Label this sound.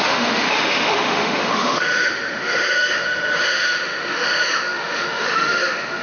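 stunning machine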